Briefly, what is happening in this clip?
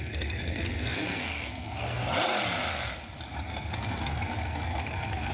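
601-cubic-inch big-block Ford V8 of a bracket-racing dragster idling loudly at the starting line, with another dragster's engine running alongside.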